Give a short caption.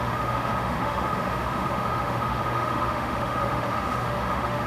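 Front-loading washing machine on its final spin cycle: a steady whine with a low hum underneath, the motor and drum running at an even speed.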